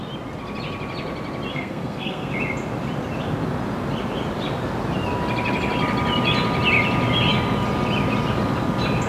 Soundscapes > Nature
Birds with Quiet Wind & Windchimes
"Field Recording" from my condo's deck featuring various chirping birds. My windchimes are also heard but they are more subdued from blowing in light winds. Edited in AVS Audio software.